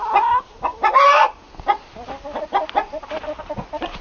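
Hens clucking: two loud calls in the first second and a half, then a run of quieter, quick clucks.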